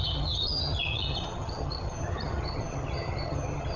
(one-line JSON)
{"title": "Schöneberger Südgelände, Berlin - afternoon park ambience", "date": "2019-04-20 17:30:00", "description": "art & nature park Schöneberger Südgelände, ambience on a warm Saturday afternoon in spring\n(Sony PCM D50, DPA4060)", "latitude": "52.46", "longitude": "13.36", "altitude": "47", "timezone": "Europe/Berlin"}